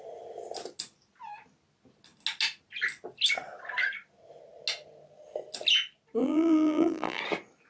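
Milk being drunk from a glass: gulps and swallows with wet mouth clicks. About six seconds in comes a short voiced sound, about a second long, steady in pitch.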